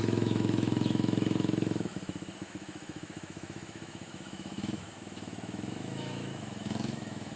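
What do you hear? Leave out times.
A vehicle passing close by.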